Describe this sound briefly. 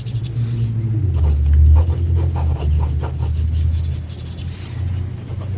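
Wooden graphite pencil sketching light, loose strokes on paper: a soft scratching and rubbing.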